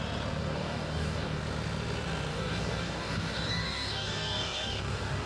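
Diesel tractor engine running steadily under load while it works a rear rotary tiller, with a thin high whine over it for a couple of seconds around the middle.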